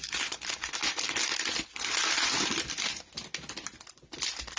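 A cellophane-wrapped trading card pack crinkling as gloved hands handle it and tear it open. The crackling is loud and continuous, with a brief lull near the end.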